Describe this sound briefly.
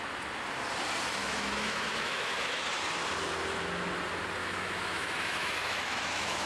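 Cars driving one after another across a railway level crossing, engine and tyre noise swelling and fading as each passes.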